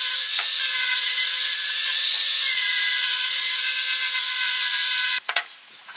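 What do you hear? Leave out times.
A cordless drill bores into a wooden block in short, stop-start bursts.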